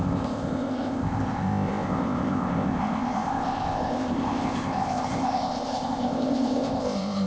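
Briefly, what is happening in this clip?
Drift car engine revving hard.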